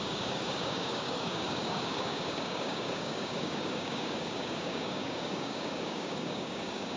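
Rushing floodwater: a river in spate churning past a bridge, a steady, loud rush of turbulent water.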